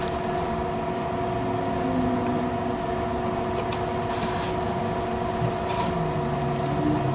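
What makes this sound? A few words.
hum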